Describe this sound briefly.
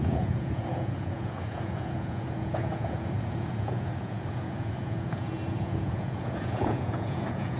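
Fire engine's motor running steadily as it drives the pump feeding the hose.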